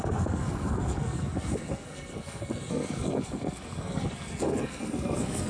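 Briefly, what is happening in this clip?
Two RC model airplanes flying high overhead: a thin, faint, distant motor-and-propeller whine, under a gusty low rumble of wind buffeting the microphone.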